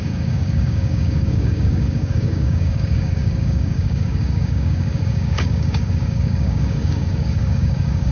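Steady low rumble of wind buffeting the microphone, with a sharp click about five seconds in and a fainter one just after.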